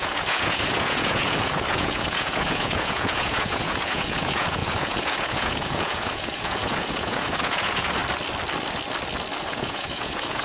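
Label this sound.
wind noise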